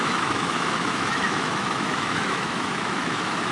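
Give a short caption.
Heavy surf churning steadily, with a small outrigger fishing boat's engine running underneath, and a few short, faint high chirps over it.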